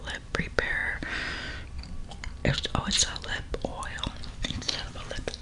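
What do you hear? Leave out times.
Bubble gum being chewed close to a binaural microphone: a run of soft, wet mouth clicks and smacks that keeps on throughout.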